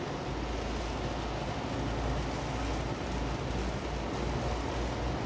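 Steady low drone of a truck driving on a rain-soaked highway, heard from inside the cab: engine and tyre noise under an even hiss of road spray.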